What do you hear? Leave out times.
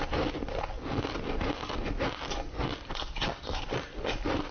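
Close-up crunching of crushed ice being chewed: a dense, irregular run of small sharp cracks that goes on without a break.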